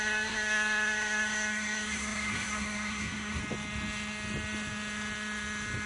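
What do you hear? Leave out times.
Radio-controlled scale model helicopter hovering and flying low, its rotor and motor giving a steady hum with a whine above it, shifting a little in pitch and loudness as it moves around.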